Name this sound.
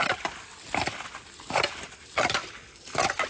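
water splashing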